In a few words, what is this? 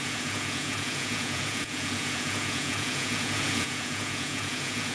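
frying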